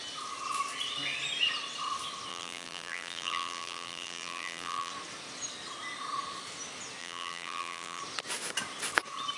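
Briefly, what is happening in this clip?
Forest bird chorus: many birds chirping and twittering at once, under an evenly repeated call on one steady note.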